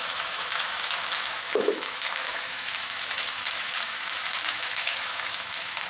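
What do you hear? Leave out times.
Onion paste frying in hot oil in a pan, sizzling and crackling steadily as a blended tomato puree is poured in and stirred with a silicone spatula.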